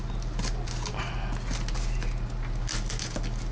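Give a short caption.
Packing tape being peeled and ripped off a cardboard shipping box, with crinkling of plastic and cardboard as the flaps are pulled open; several sharp rips stand out. A steady low hum runs underneath.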